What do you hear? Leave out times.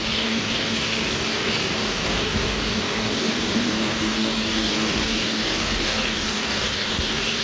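Z scale model freight train running on the layout: a steady hissing rattle of the small wheels on the rails.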